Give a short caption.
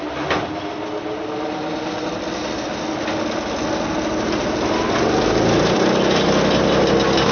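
Belt-driven electric chaff cutter running steadily and chopping green fodder.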